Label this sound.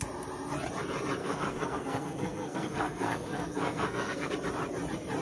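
heat tool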